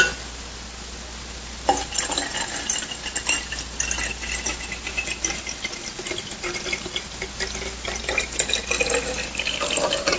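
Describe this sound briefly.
Potassium iodide solution being poured into a glass Erlenmeyer flask of lead nitrate solution.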